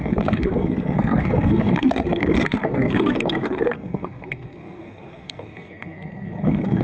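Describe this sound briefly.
Scuba breathing through a regulator, heard underwater.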